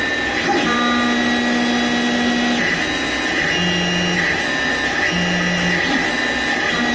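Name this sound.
machine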